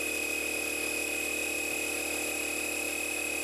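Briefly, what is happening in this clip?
Small portable electric air compressor (tire inflator) running steadily, pumping air into a tire whose bead will not seat.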